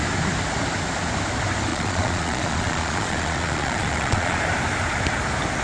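Steady rushing of a flood-swollen river running high and fast.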